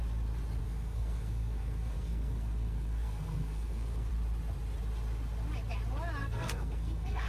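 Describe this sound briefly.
Small fishing boat's engine running steadily underway, heard loud as a low, continuous rumble from inside the cabin.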